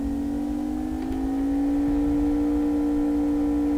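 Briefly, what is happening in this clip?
Steady humming drone of a running motor.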